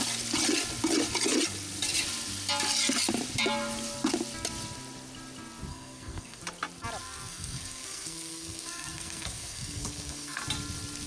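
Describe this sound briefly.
Chopped onions, green chillies and tomatoes sizzling in hot oil in a metal pot.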